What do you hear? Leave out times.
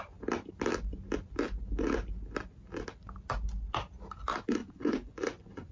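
Lumps of white chalk being bitten and chewed.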